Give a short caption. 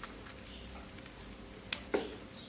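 Quaker parrot (monk parakeet) cracking and husking sunflower seeds with its beak.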